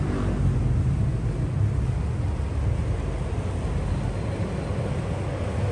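Steady city street traffic noise: a low engine rumble under an even hiss, with no single event standing out.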